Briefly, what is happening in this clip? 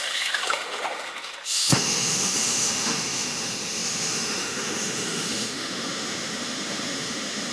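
Handling of camping gear: rustling and clicking.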